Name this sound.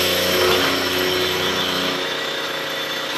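milling machine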